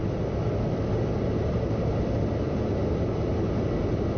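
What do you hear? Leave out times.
Suburban RV furnace's blower fan running steadily with a low hum, the furnace powered up ahead of ignition.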